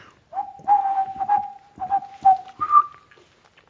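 Airedale Terrier puppy whining: a string of short, steady, high whines, then one higher whine near the end. Light clicks, like small claws on a tile floor, come in between.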